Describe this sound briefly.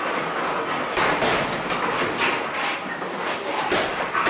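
Punches and kicks landing on a hanging heavy punching bag: sharp thuds at irregular intervals, a dozen or so, over a busy background.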